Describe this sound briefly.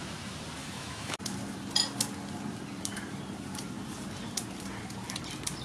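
Hands plucking fresh mint leaves from their stems, giving several short, sharp clicks and snaps, over a steady low hum.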